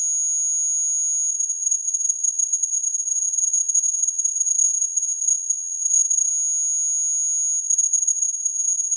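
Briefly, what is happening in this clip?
A pure 6672 Hz sine-wave test tone, one steady high-pitched tone held at a constant level.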